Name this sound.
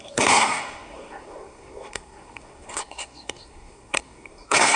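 blank pistol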